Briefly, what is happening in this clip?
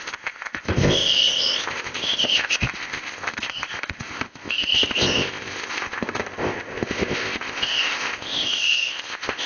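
A consumer firework cake firing one shot after another, a steady run of sharp bangs and crackling bursts with no pause.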